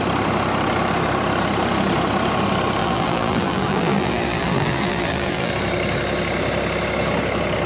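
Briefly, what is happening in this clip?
Swaraj 855 FE tractor's diesel engine running steadily under load while it drives a rotavator that churns through paddy stubble.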